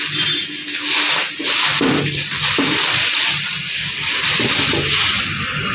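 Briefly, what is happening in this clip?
Bubble wrap and a plastic sleeve rustling and crinkling as a tripod is unwrapped by hand.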